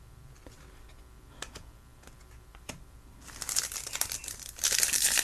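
Plastic foil wrapper of a Bowman's Best trading-card pack crinkling as it is torn open, starting about three and a half seconds in. Before that there are only a few faint clicks of cards being handled.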